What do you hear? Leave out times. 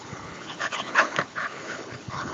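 Dogs panting faintly at close range, with short scuffling rustles and knocks as they move around on grass.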